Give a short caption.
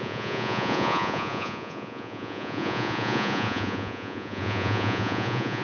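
Car engine revving hard.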